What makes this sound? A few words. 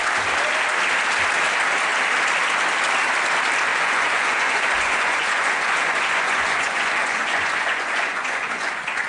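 applause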